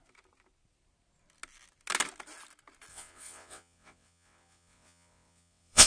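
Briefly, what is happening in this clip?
Thin ice on a tub of water cracking as a finger presses on it and breaks it.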